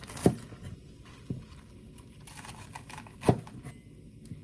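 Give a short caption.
Kitchen knife cutting through crisp cabbage stalks on a cutting board, with the leaves crunching and tearing apart and sharp knocks of the blade on the board.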